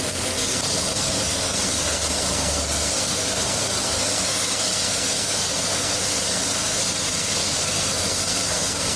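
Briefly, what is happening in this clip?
Roasted-peanut skin-peeling machine running steadily: a loud, even hiss-like rush with a low motor hum beneath it.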